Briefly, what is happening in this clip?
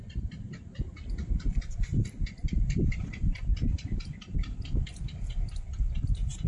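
Outdoor handheld recording.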